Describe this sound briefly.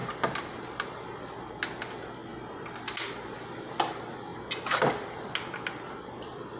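Irregular light clicks and taps, about a dozen.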